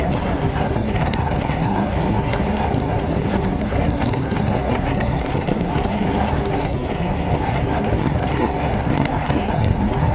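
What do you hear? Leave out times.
Steady wind noise buffeting the microphone of a camera mounted on a moving road bicycle, a loud, even rush with no engine note, with a few faint clicks.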